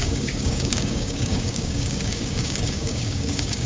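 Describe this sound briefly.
Wood fire burning in a brick fireplace.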